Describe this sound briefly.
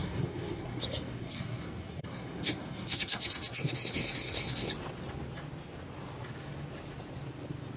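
Female sogon (little spiderhunter) calling.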